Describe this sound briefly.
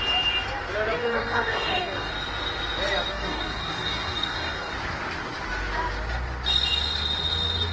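Busy street ambience.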